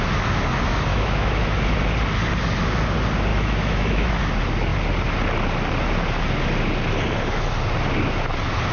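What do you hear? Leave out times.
Steady wind rush and engine and road noise of a motorcycle riding along at speed, picked up by a camera mounted on the bike, with heavy low buffeting from wind on the microphone.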